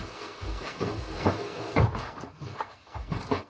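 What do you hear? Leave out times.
Irregular knocks, scrapes and rustling as packaged items are handled and pushed into place in a cardboard packing box.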